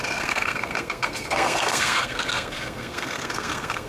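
Paper being cut with a blade along printed lines: faint scratchy rasps with light ticks as the paper is handled.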